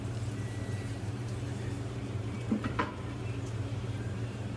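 Steady low hum of a commercial kitchen, with two sharp clacks a fraction of a second apart near the middle as kitchen utensils are handled on a stainless-steel counter.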